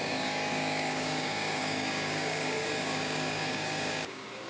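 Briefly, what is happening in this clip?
Automatic egg washer running: its 12-volt DC pump hums steadily while its water jets spray, a steady hum over an even hiss of water.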